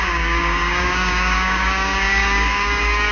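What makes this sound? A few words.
race car engine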